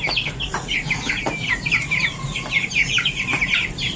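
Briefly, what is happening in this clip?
A small flock of young chickens peeping and clucking continuously in rapid, short, high chirps.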